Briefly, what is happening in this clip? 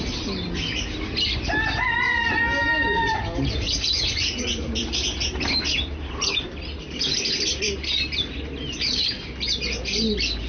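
A shop full of caged birds: small birds chirping and twittering high throughout, pigeons cooing low underneath, and wings flapping against the cages now and then.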